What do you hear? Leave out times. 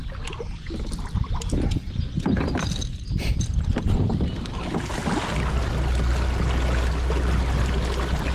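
Kayak being paddled: water swishing and splashing with the paddle strokes, with a few sharp knocks against the hull.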